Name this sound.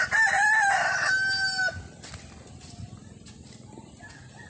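rooster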